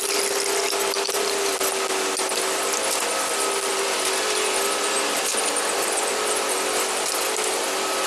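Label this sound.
pouring water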